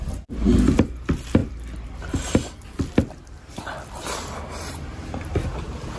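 Close-miked eating sounds: curry-soaked rice squished and squeezed in a bare hand, then sharp wet lip smacks and chewing of a big mouthful, coming as irregular smacks about a second apart.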